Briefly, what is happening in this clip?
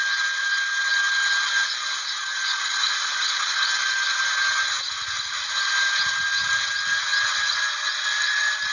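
Small intermeshing twin-rotor helicopter running on the ground with its rotors turning.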